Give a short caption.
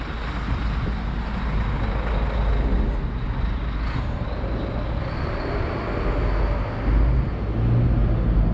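Road traffic close by: a bus, cars and a van running past over a steady low wind rumble on the microphone of a moving bicycle.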